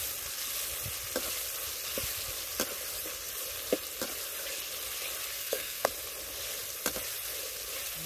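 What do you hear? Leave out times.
Chopped tomatoes sizzling in hot oil in a metal kadai.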